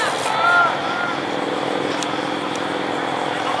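Shouted calls on a soccer pitch in the first second, then a steady engine-like drone that holds until near the end.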